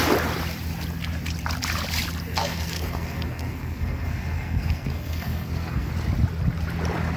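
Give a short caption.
Small sea waves washing up the sand at the water's edge.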